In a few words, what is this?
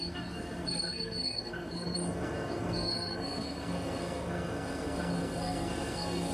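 train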